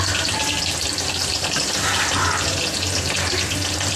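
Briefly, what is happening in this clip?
Marinated mushroom pieces deep-frying in a kadai of hot oil: a steady crackling sizzle of bubbling oil, with a few light knocks from stirring.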